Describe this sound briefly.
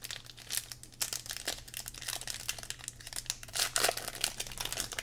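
Foil trading-card pack wrappers crinkling and tearing as packs are ripped open, with cards being handled in between.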